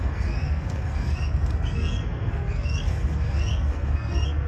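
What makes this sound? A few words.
bird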